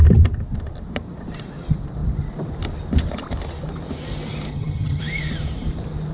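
A low rumble at the start, then small clicks and ticks of a spinning rod and reel being handled, followed by a cast, with a faint hiss as the line pays out and a faint steady low hum.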